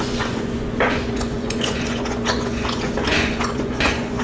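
Close-miked chewing and biting of penne pasta with shrimp and andouille sausage: soft wet mouth clicks and crunches. A metal fork clicks against the electric griddle plate. A faint steady hum runs underneath.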